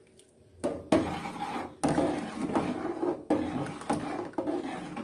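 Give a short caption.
A metal ladle stirring thick soup in a stainless steel pot, scraping and knocking against the pot in uneven strokes, while a flour mixture is stirred in to thicken it.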